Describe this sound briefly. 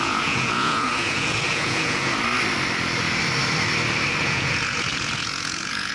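Motocross dirt bike engine, heard from on board, revving up and down again and again as it is ridden hard around the track.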